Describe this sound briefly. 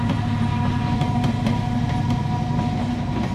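Diesel freight locomotive approaching and passing, its engine hum and whine growing steadily louder.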